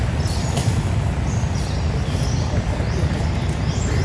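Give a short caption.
Forest ambience: a steady low rumble with scattered high, short bird chirps.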